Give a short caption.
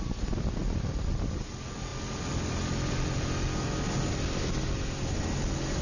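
Racing engines running continuously, their tones rising and falling slowly as they rev, over a steady rushing noise.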